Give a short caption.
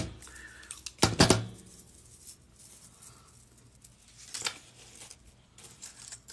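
Metal jump rings clinking and jangling as a chainmail piece is worked by hand with pliers.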